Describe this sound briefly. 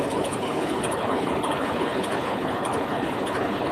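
Loud, steady running of a ship's diesel engine heard up close in the engine room, with a rapid, even clatter over the din.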